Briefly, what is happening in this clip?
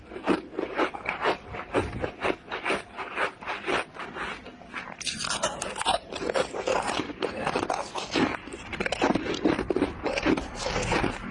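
Refrozen freezer frost being bitten and chewed.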